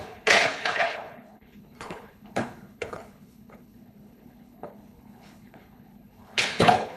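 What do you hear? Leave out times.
Powell Peralta Mike Vallely skateboard on a concrete floor.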